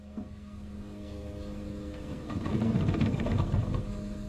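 Wilesco D21 toy live-steam engine as its throttle valve is eased open: steam hissing through the cylinder builds, rises to a loud rapid pulsing about two and a half seconds in, then eases back.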